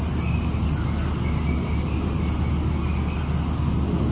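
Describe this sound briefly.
Outdoor summer ambience: insects trilling in one steady, unbroken high-pitched tone over a low steady rumble.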